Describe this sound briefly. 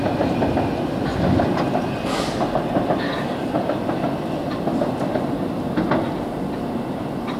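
South Western Railway Class 450 electric multiple unit running away over the track, faint and fading as it recedes, with scattered light clicks of wheels over rail joints and points.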